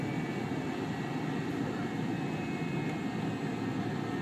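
Cabin noise of an MD-82 taxiing: its rear-mounted Pratt & Whitney JT8D jet engines run steadily, heard as a low rumble with a faint high whine.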